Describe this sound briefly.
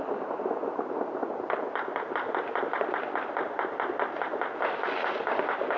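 Fireworks and firecrackers crackling in dense, rapid strings of pops.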